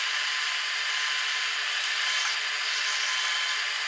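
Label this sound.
drill press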